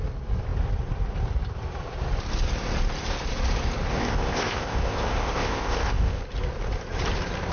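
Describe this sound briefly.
Open golf cart driving along a paved street: a low, uneven rumble of the cart and the road.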